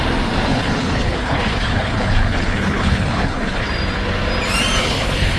Wednesday, October 14th 2020: Paris is scarlett zone fore COVID-19 pandemic.
One way trip back riding the metro form Odeon to Gare du Nord and walking to airbnb flat. This evening was announced the COVID-19 curfew (9 p.m.- 6 a.m.) starting form Saturday October 17 at midnight.
Start at 9:57 p.m. end at 10:36 p.m. duration 38’45”
As binaural recording is suggested headphones listening.
Both paths are associated with synchronized GPS track recorded in the (kmz, kml, gpx) files downloadable here:
For same set of recording go to:
14 October 2020, 21:57